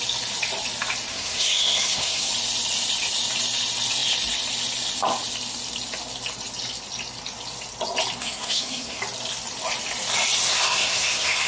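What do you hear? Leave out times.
Tilapia frying in hot cooking oil in a pan, a steady sizzle throughout, with a few sharp clicks of metal tongs handling the fish.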